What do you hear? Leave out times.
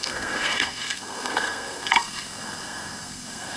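Steel blade of a Cold Steel Special Forces shovel chopping into soil and a large root, a dozen or so sharp strikes at irregular intervals.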